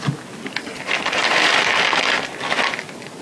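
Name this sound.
snack packet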